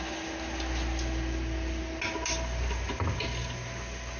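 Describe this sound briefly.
Light metallic clinks and knocks of small metal parts being handled and fitted, about ten scattered taps, over a steady low hum.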